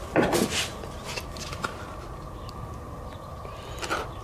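Handling noises at a work table: a sharp knock about half a second in, then a few light clicks and rustles, and another short rustle near the end.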